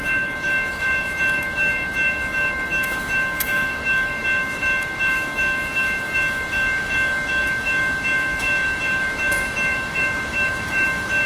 Charlotte NC - Wet Morning Light Rail Crossing, Charlotte NC
A wet morning, crossing bells and Lynx Light Rail train.